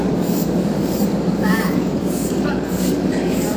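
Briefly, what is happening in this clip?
Road-work machinery running steadily.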